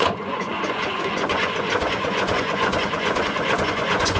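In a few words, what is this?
tractor engine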